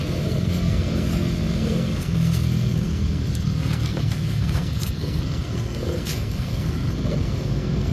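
Steady low outdoor rumble with a few faint scattered clicks and rustles.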